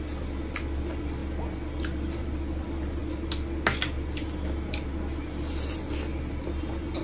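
Close-up eating sounds of a person chewing spicy noodles: scattered sharp, wet mouth clicks and smacks over a steady low hum, with a short hissy patch about six seconds in.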